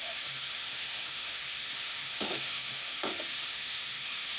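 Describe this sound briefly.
Chicken pieces sizzling as they fry in a pan, a steady hiss.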